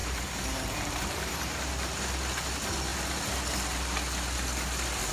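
Antique steam traction engine running, its flywheel driving a long flat belt: a steady low rumble with mechanical noise throughout.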